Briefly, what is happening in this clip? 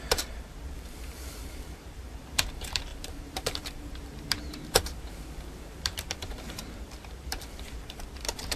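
Computer keyboard typing: irregular, scattered keystroke clicks, a few of them sharper than the rest, over a steady low hum.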